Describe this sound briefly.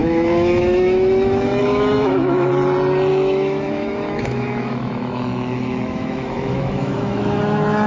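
Super GT race car engines accelerating past on a wet track.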